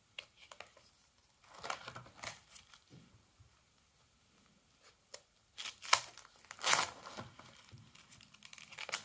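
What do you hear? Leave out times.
Plastic binder pages of trading cards rustling and crinkling as they are handled and turned, in a run of short rustles.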